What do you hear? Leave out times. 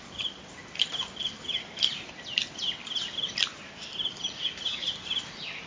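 Eating panta bhat by hand from a steel plate: fingers working the watery rice, chewing, and short clicks against the metal, a few of them sharper.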